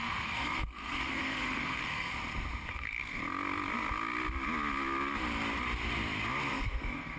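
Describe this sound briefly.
Motocross bike engine at racing speed, heard from a camera mounted on the bike. It revs hard and its pitch climbs again and again as it shifts up through the gears.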